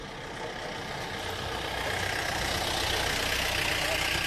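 A motor vehicle's engine running steadily, growing gradually louder.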